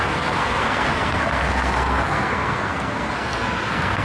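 City street traffic: cars running past on a busy multi-lane road, a steady hum of engines and tyres, with a low rumble swelling about halfway through as a vehicle passes close.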